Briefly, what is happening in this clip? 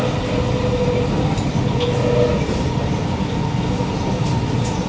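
Onboard a KNS C751B metro train in motion: a strong whine from the traction motors, several pitched tones at once, over a steady rumble of wheels on track.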